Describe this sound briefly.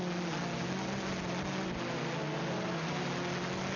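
Walkera quadcopter's electric motors and propellers buzzing right by the onboard camera, a steady drone whose pitch wavers up and down as the motors adjust speed.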